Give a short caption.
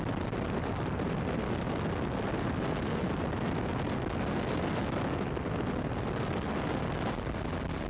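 Ultralight aircraft in level flight: the steady drone of its engine and propeller mixed with wind noise on the microphone.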